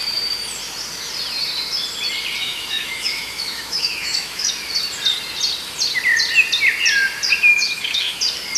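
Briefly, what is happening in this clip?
Several songbirds singing at once in a forest chorus: overlapping varied phrases and glides, with quick runs of high, rapidly repeated notes above them.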